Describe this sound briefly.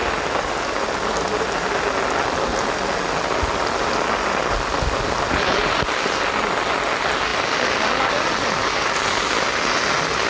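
Heavy rain falling steadily on wet ground and standing water, a dense even hiss.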